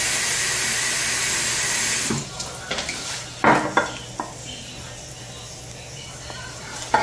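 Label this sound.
glassware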